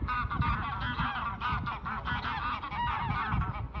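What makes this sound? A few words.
goose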